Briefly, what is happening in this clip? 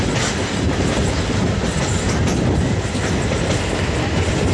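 Passenger train running with a steady rumble and clatter of wheels on the rails, heard from the open coach door.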